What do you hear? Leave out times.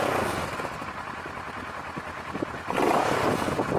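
2009 Kawasaki Versys 650's parallel-twin engine on its stock exhaust.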